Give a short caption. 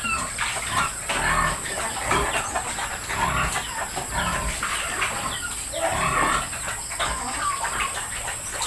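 Chickens clucking in short, scattered calls, over a steady faint high-pitched hiss.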